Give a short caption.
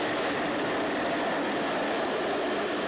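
Double-deck regional train pushed by an electric locomotive rolling past on the station tracks.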